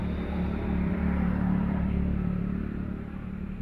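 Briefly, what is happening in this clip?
A motor vehicle passing.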